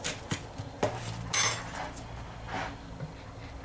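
A metal spoon pressing a crumbly biscuit base into a paper-lined metal slab pan, with scattered scrapes and clicks of spoon against pan. The loudest knock comes about one and a half seconds in.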